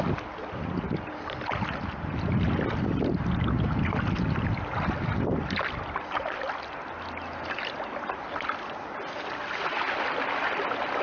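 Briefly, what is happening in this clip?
Kayak paddling: paddle blades dipping and splashing with water dripping, scattered with small knocks.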